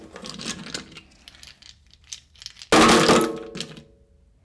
Sound effects > Objects / House appliances
ice cubes in metal sink
The sound of a handful of ice cubes being dropped into a metal sink in various ways
cube, sink, ice, metal